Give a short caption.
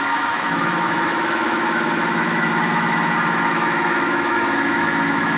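Fanuc Tape Center Model D CNC milling machine cutting metal with an end mill: a steady, loud whine from the spindle and cut.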